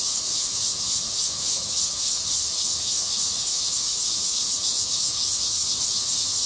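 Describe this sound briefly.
A dense, high-pitched chorus of insects buzzing with a fast, even pulsing.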